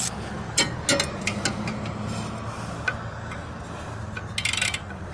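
Hand ratchet working the valve-cover bolts on a small Honda GCV190 engine: scattered single metallic clicks and clinks, then a quick run of ratchet clicks about four and a half seconds in.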